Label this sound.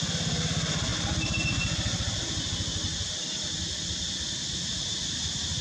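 insects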